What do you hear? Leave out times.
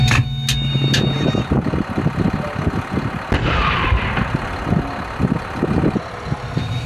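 Crew compartment of an M1 Abrams tank turret.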